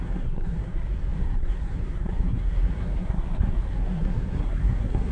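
Cabin noise of a Nissan Serena minivan cruising at about 65 km/h: a steady, loud low rumble of tyres and engine.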